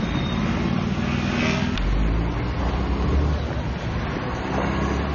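City street traffic noise: a motor vehicle running close by, with a deep rumble that swells from about two seconds in.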